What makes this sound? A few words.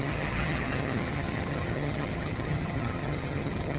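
vehicle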